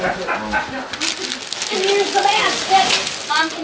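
Tissue paper and gift wrapping rustling and crinkling as a present is unwrapped, with quiet voices talking underneath.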